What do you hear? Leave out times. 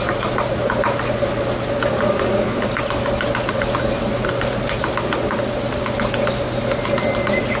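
Japanese pygmy woodpecker pecking at tree bark.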